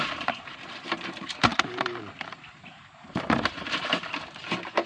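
Scattered sharp clicks and scratches of freshwater crabs' legs and claws on a plastic tub, with a faint short low call about two seconds in.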